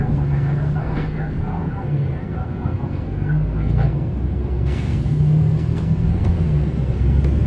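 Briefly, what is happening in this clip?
Inside a Volvo 7000A articulated city bus on the move: its engine and drivetrain drone steadily, the engine tone rising and falling as the bus pulls along.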